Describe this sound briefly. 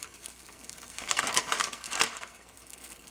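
Clear plastic bag crinkling in a few bursts as shredded cheese is shaken out of it over the pan.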